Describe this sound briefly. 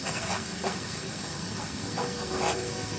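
Pencil scratching on drawing paper in a series of short, irregular sketching strokes, faint.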